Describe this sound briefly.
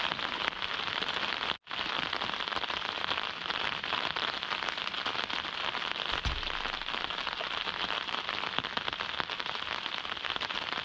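Rain falling steadily, a dense even crackle of drops.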